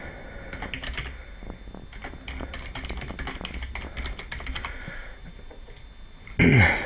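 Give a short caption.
Typing on a computer keyboard: runs of quick keystroke clicks with short pauses between words.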